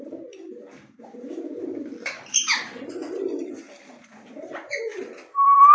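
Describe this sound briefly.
Domestic pigeons cooing in repeated low phrases, with a few sharp parakeet squawks.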